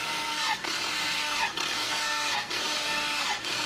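Starter motor cranking the rebuilt Bentley 6.75-litre twin-turbo V8 for a compression test, a loud steady whine that sags in pitch about once a second as the tested cylinder comes up on compression. The gauge reads about 125 to 128 psi, which is pretty good for the fresh rebuild.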